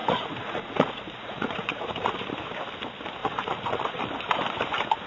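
Irregular footsteps and short knocks of people moving about on the ground.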